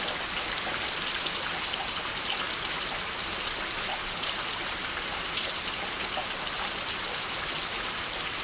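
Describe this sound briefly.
Steady rain falling, with water dripping off the roof eave: an even hiss with scattered drop taps.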